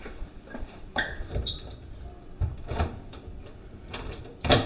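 A few light clicks and knocks, then near the end a louder sharp click as a metal lever door handle is pressed down and the door latch releases.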